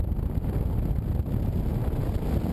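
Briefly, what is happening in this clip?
Wind rushing over the microphone of a camera on a paraglider in flight: a loud, steady, low buffeting.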